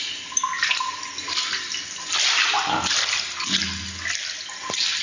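Water swishing and splashing across a flooded tiled bathroom floor in uneven swells, as it is pushed toward the floor drain.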